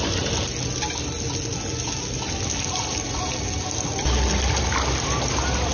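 Swimming-pool water sloshing and trickling, a steady wash of moving water that grows fuller about halfway through.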